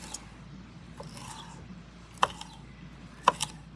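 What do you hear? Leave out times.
Knife slicing a green bell pepper on a wooden cutting board, with sharp knocks as the blade strikes the board.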